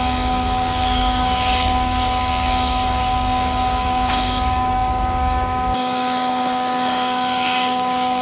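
Machinery running steadily, a mix of constant hum tones and hiss, with a deep low rumble that cuts off about six seconds in.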